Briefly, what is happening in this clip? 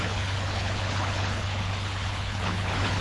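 Water pouring through one open sluice into a deep canal lock, churning as the chamber fills, a steady rushing with a constant low hum beneath it.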